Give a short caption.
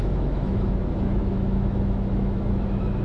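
Semi truck's diesel engine running under way, a steady low drone heard from inside the cab.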